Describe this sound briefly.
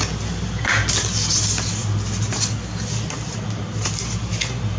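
Paper and thin card packaging inserts of an iPhone box being handled: irregular rustling with short sharp taps and clicks.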